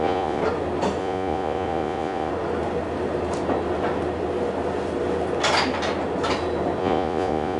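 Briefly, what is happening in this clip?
Dm7 'Lättähattu' diesel railcar running steadily along the track, heard from the cab, with its diesel engine's even drone and occasional knocks from the rails.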